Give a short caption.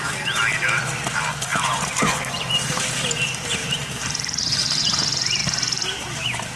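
A horse galloping on grass, its hoofbeats on the turf, with voices in the background.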